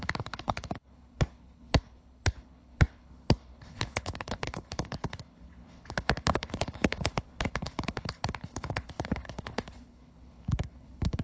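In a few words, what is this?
tapping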